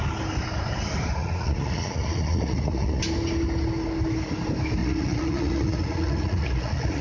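Kobelco 135SR excavator's diesel engine working as the machine swings and digs a bucket of fill dirt, with a steady whine through the middle and a sharp click about three seconds in.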